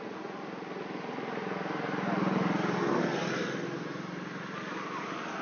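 Engine of a passing motor vehicle, growing louder to a peak about halfway through and then fading.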